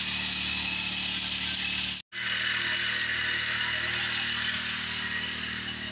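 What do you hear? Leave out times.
Small four-stroke engine of a Bison power spray machine running steadily, with a steady high hiss as the nozzle sprays a fine mist.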